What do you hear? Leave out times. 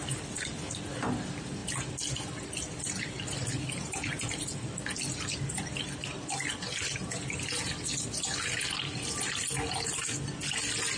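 Palm-jaggery syrup bubbling in a non-stick pan as a thin stream of coconut milk and rice-flour batter is poured in and stirred with a silicone spatula. The sound is faint, irregular popping, dripping and splashing.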